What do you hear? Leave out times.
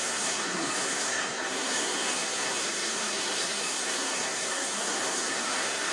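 Automatic stainless cylinder welding machine running, a loud steady hiss with no breaks.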